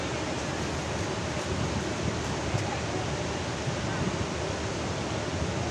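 Water rushing out through the open spillway gates of a large concrete dam and pouring into the spray-filled basin below. The sound is a steady, even rushing with no breaks.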